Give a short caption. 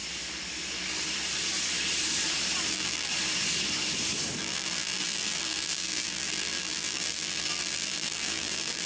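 Cessna 208B Grand Caravan's Pratt & Whitney PT6A turboprop running steadily on the ground.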